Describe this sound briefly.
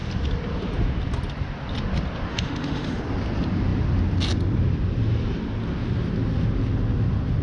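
A vehicle engine idling with a steady low rumble, under rustling and clicking of leather riding gloves and jacket handled close to the microphone.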